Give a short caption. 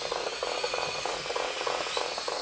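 Radio-controlled scale construction machines at work, their tracks and geared motors making a fast continuous rattle with a steady hum and a higher whine that wavers in pitch.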